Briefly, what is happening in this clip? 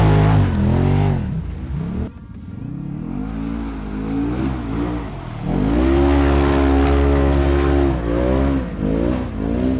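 Polaris side-by-side UTV engine revving hard under load in mud and ruts, pitch climbing and falling again and again.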